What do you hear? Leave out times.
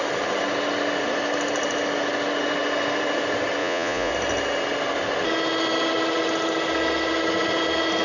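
Electric hand mixer running steadily, its twin beaters whipping eggs and sugar for a sponge batter until the mixture is pale and thick.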